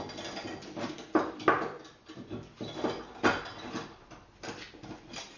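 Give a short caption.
A cloth rubbing wax over a steel Victor double spring leghold trap as it is handled, with the trap's steel jaws, springs and chain clinking now and then in several sharp knocks.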